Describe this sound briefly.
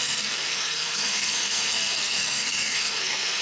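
Electric power tool grinding metal off the output shaft of a 5 hp flathead engine so that a part will slide on. The motor runs steadily while the grinding noise swells and eases.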